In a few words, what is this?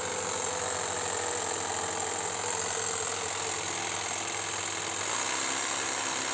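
jigsaw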